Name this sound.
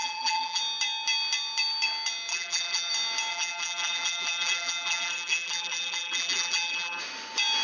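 station bell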